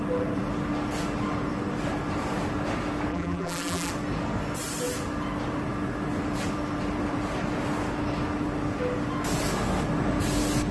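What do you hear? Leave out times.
Foltex AT230 airline blanket folder running: a steady machine hum with a fixed low tone, broken again and again at irregular intervals by short hisses of air.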